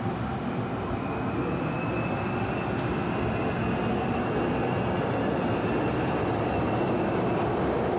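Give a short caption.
MTR M-Train electric metro train running through an underground station without stopping, heard through the platform screen doors as a steady rumble.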